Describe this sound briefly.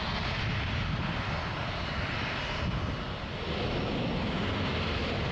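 Jet engines of a Singapore Airlines Airbus A350-900, Rolls-Royce Trent XWBs, running at taxi power as the airliner rolls past.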